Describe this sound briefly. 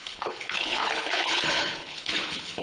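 Clattering and scraping of rocks and debris.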